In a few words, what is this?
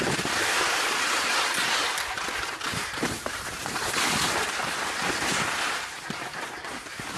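skiing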